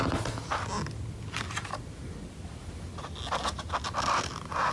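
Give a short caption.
Pages of a glossy paper booklet being turned and pressed flat by hand.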